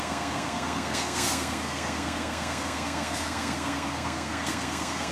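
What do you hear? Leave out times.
Kobelco hydraulic excavator working, its diesel engine running steadily under the rough noise of demolition debris.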